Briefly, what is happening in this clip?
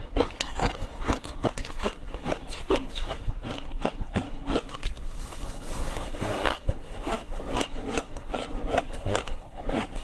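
Dense reshaped ice dusted with milk powder being bitten and chewed close to the microphone: a steady stream of crackling crunches as the ice breaks between the teeth.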